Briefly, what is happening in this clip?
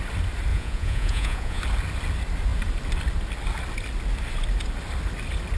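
Kayak paddle blades dipping and splashing lightly in lake water at an uneven stroke rhythm, under a steady rumble of wind on the microphone.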